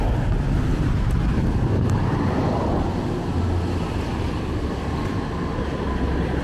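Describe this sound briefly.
Street sounds with motor vehicles passing.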